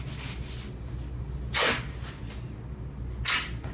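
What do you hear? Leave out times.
Rigid strapping tape being pulled off the roll and torn.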